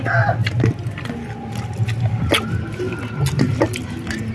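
Scattered small clicks and smacks of rice being mixed and eaten by hand from a steel plate, with faint farmyard animal calls behind.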